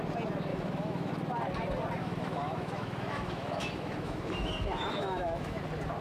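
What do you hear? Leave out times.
People chatting in the background, with a horse's hoofbeats.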